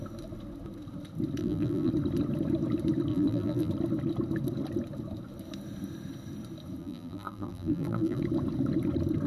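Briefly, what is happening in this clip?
Scuba regulator breathing heard underwater.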